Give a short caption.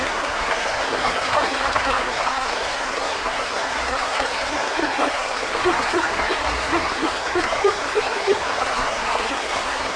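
Fast-flowing stream rushing steadily, an even wash of running water.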